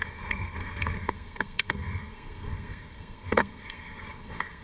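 Rustling and wind noise on a helmet-mounted camera's microphone, with a few sharp knocks, the loudest about three and a half seconds in.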